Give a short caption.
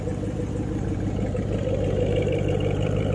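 Chevrolet Camaro ZL1's supercharged 6.2-litre V8 idling with a steady, deep exhaust rumble.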